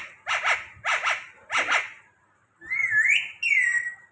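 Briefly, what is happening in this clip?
A green ring-necked parakeet whistling and calling in short separate notes. First come several gliding whistles that rise and fall.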